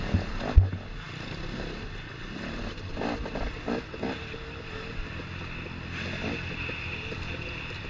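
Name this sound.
dirt bike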